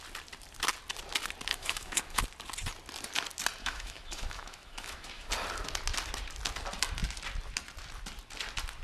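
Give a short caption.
Hoofbeats of a young Missouri Fox Trotter filly walking on hard ground, an irregular run of short clip-clops, with occasional low rumbles.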